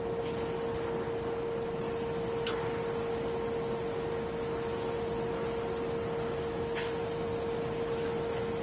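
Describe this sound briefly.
MIG welder set to double pulse mode, giving a steady high-pitched hum over a hiss, with two faint clicks.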